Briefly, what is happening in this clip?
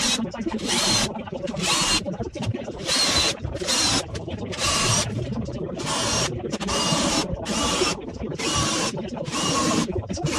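Power drill boring out factory spot welds in truck body sheet metal, in short irregular bursts that start and stop again and again.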